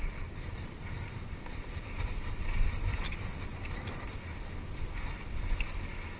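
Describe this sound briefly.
Low rumble of bicycle tyres rolling over a loose dirt track, with wind on the microphone and scattered sharp clicks and rattles from the bike.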